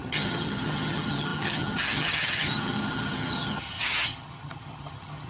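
A steady low mechanical hum, joined by a high whine that climbs, holds and then falls away, twice, with several short bursts of hissing air.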